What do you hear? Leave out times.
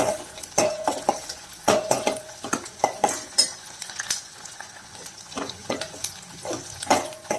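Steel ladle stirring shallots, garlic and curry leaves frying in sesame oil in a stainless steel pot: a steady sizzle under frequent irregular clinks and scrapes of the ladle against the pot, some ringing briefly.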